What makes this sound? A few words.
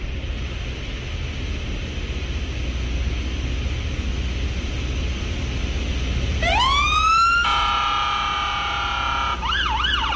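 rail grinder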